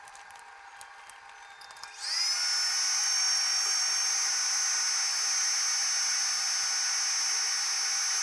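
A small electric motor whines steadily. It starts about two seconds in, rises briefly in pitch, then holds one high, steady whine until it cuts off suddenly at the end.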